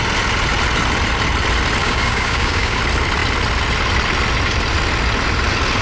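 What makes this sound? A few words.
tractor engine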